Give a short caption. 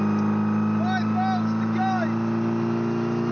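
Classic Mini's A-series four-cylinder engine heard loud from inside the small cabin while driving.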